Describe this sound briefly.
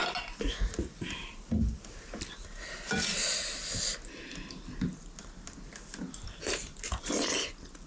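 Eating sounds from a meal of maize dhido and chicken: chewing, with irregular clicks and clinks of plates and utensils.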